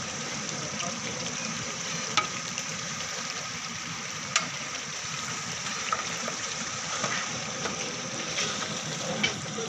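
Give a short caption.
Large cooking pots on outdoor stoves: a steady hiss of frying or cooking, broken by a few sharp clicks.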